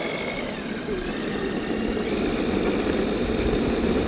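Traxxas X-Maxx RC truck pushing a rider on a skateboard along asphalt: a steady rolling rumble of wheels on the road that grows louder as they pick up speed.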